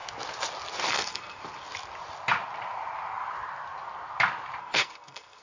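Air rifle fired once: a single sharp crack about five seconds in, the loudest sound, with a few softer clicks and rustling before it.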